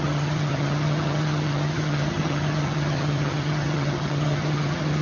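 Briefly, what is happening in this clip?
Steady low hum over a constant hiss.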